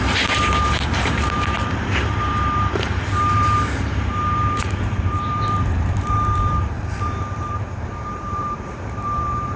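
Garbage truck's backup alarm beeping at a steady pitch, about three beeps every two seconds, over the low rumble of the truck's engine; the beeping stops near the end. A sharp click sounds about half a second in.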